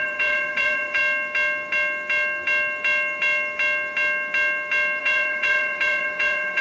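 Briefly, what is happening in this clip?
Railway level crossing bell ringing with rapid, evenly spaced strokes, warning that a train is approaching.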